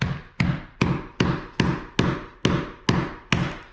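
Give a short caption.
A mallet striking a chisel into a log, cutting out a notch by hand.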